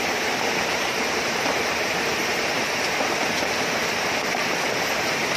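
Steady wash of rain and running river water, with a few faint scattered ticks.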